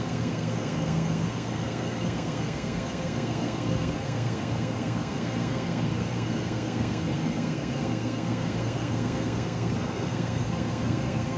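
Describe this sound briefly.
Trützschler TD10 draw frames running: a steady, loud mechanical hum with a strong low drone and several constant higher tones over an even noise of machinery.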